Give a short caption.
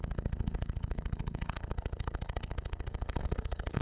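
Car audio system's sixteen Sundown NSV4 12-inch subwoofers playing bass at very high level inside the vehicle.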